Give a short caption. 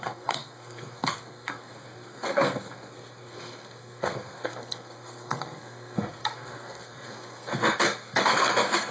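Irregular metal clinks, taps and knocks from handling the cast-metal parts of a Holley 600 carburetor, with the main body and throttle base plate being turned over and set down.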